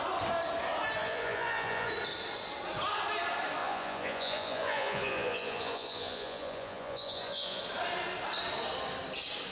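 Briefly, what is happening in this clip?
Indoor basketball game sound: a basketball bouncing on the court amid a steady crowd of voices, echoing in a large hall.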